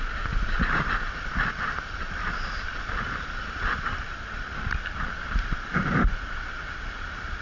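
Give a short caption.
Shallow stream running over rocks, a steady rush throughout.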